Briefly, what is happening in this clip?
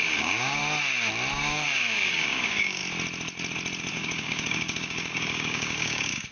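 A used Japanese G2KM brush cutter's 23cc two-stroke engine running.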